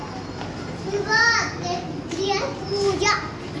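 Children's voices in the background: a child calls out a few short times with pauses between, and a sharp click comes near the end.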